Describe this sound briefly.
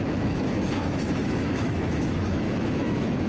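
Freight train of covered hopper cars rolling past: a steady rumble of wheels on rail.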